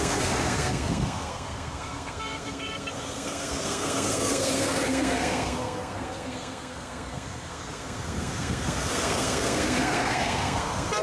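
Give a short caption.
A convoy of lorries driving past one after another, each rising and fading as it goes by, with tyres hissing on the wet road.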